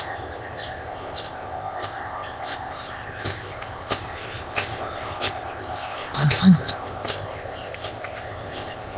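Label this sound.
sickle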